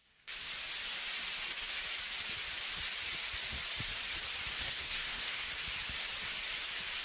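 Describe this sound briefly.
Water spraying and falling down a rock mine shaft.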